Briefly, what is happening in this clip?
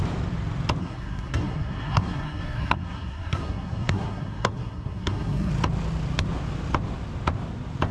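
Meat cleaver chopping crispy roast pork on a thick round wooden chopping block.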